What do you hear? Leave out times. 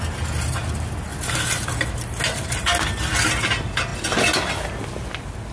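Clinks and scrapes of char biomass fuel being handled into a metal rocket stove.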